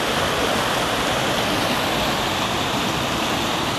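Mountain stream rushing steadily over granite rapids, running high, which the hikers put down to a floodgate opened upstream.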